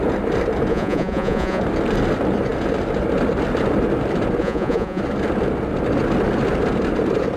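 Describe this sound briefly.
Steady road and engine noise of a moving car, heard from inside the cabin, with tyres running on asphalt.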